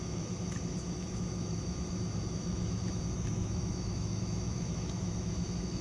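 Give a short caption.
A steady low rumble under a continuous high-pitched chorus of night insects such as crickets.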